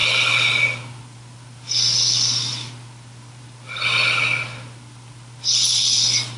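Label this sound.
breathing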